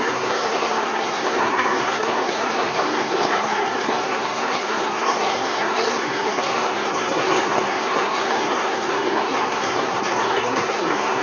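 Steady, even background hiss with a faint low hum, like air or a fan running, and no other clear sound.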